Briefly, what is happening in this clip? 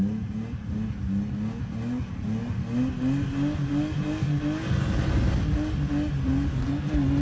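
BMW's engine, heard from inside the cabin, being revved hard in a drift.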